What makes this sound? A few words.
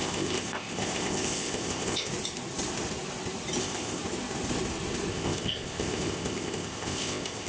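boiling broth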